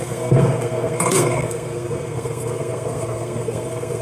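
Steady low mechanical hum of a running machine, with a soft knock about half a second in and one sharp click about one and a half seconds in.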